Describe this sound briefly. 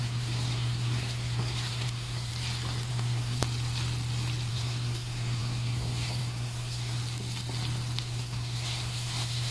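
Chopped fried chicken and onions sizzling in a hot pan as they are stirred, with scattered short clicks and scrapes against the pan.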